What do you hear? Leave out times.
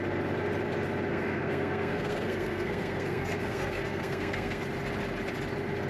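Toyota LandCruiser 80 Series engine and drivetrain running steadily as the truck drives along beach sand, heard from inside the cabin with a constant low hum.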